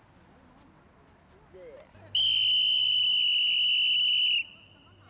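A single loud whistle blast on one steady high note, held for about two seconds, starting about two and a half seconds in.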